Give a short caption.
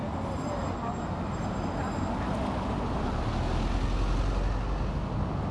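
Steady road traffic noise.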